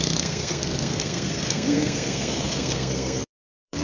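Street traffic noise: a steady wash of road sound with a low engine hum from passing vehicles. It cuts to complete silence for about half a second near the end.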